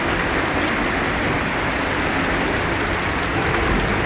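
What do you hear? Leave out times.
Heavy downpour: a steady rush of rain, with scattered sharp drop ticks on a nearby surface.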